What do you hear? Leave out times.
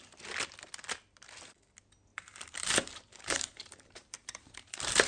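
Kitchen knife slicing through crisp komatsuna stalks on a wooden cutting board, a long run of crunchy cuts. This gives way to fewer, quieter snaps and rustles as a clump of shimeji mushrooms is pulled apart by hand.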